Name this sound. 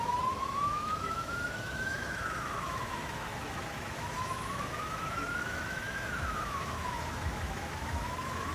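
siren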